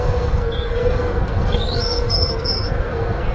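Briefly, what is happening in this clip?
Electric skateboard with direct-drive motors rolling at speed: a steady low rumble of wheels on pavement and wind, with a steady motor whine that wavers slightly with speed.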